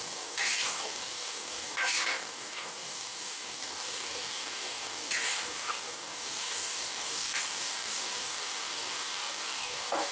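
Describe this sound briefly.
Vegetables, shredded cabbage and carrots, sizzling in a hand-hammered wok.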